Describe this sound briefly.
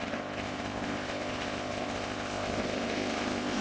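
Several mini cup race cars' engines running hard around a small oval.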